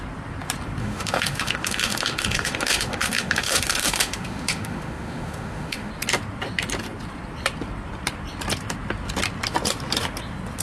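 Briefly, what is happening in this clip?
Hands opening a diecast model car's packaging.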